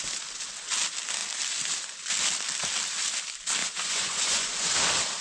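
Dry leaf litter and leafy branches rustling and crackling in repeated bursts about a second apart, as someone moves through forest undergrowth.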